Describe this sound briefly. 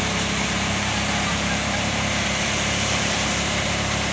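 Mechanical thresher running steadily, a loud continuous drone, as dried mustard plants are fed in to thresh out the seed.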